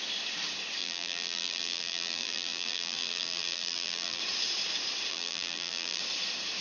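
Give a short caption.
Submerged-arc welding equipment running.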